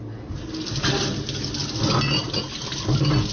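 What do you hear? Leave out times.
Ceramic cups and glasses clink as they are set into a plastic dishwasher rack.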